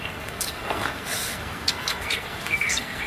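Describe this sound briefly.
Short high-pitched animal chirps repeating throughout, many in quick pairs, with scattered sharp clicks and a few brief rustling rushes.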